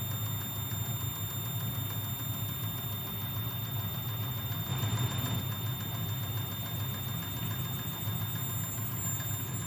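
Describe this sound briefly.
Homemade magnet-linkage machine driven by a 24 V DC electric motor, running with a low hum and a steady high-pitched whine.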